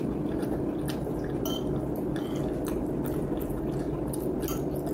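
A person chewing a mouthful of soft food, with small wet mouth sounds and scattered short clicks.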